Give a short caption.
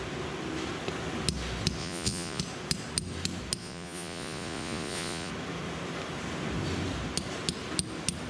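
Hammer tapping a steel pin punch to drive a pin out of a solenoid. The sharp metallic strikes come in quick runs.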